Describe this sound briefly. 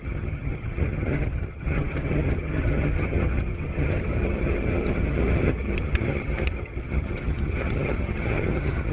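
Street stock race car's engine running hard at racing speed, heard from inside the car as a loud, steady din.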